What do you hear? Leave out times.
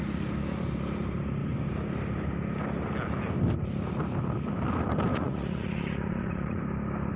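Motor scooter's engine running steadily at cruising speed on a highway.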